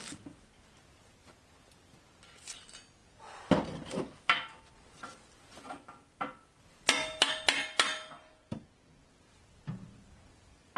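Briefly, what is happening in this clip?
Hammer blows on steel, driving tight pins out of a Titan backhoe thumb: short groups of sharp strikes that ring metallically, with pauses between.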